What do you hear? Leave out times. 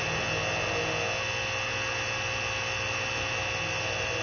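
Solar-powered Cat high-pressure misting and fogging pump running with a steady electric hum, over the even hiss of fog spraying from the nozzles.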